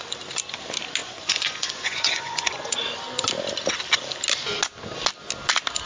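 Small clicks and cracks of crab shells being pried apart by hand as the roe is scraped out. Near the end come a few sharp knocks as a crab is struck with a knife on a wooden board.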